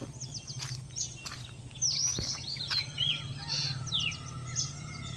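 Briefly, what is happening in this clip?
Small birds chirping, many short high chirps that fall in pitch, repeated throughout.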